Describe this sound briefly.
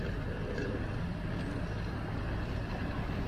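Street traffic and riding noise from a moving bicycle.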